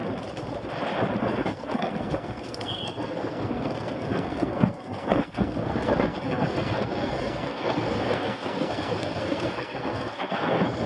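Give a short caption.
Downhill mountain bike ridden fast over a dirt forest track, recorded from a helmet camera: steady wind rush on the microphone over the continuous rattle and knocks of the bike and tyres on roots and dirt.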